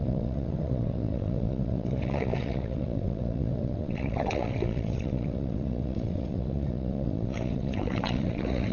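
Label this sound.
fish splashing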